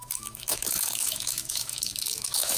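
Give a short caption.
Plastic toy packaging crinkling and crackling as it is handled and torn open.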